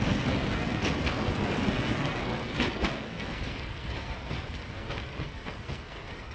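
A Class 56 diesel locomotive's Ruston-Paxman 16-cylinder engine rumbling as its train moves away, the sound fading steadily. A few sharp clicks come from the wheels over the rails.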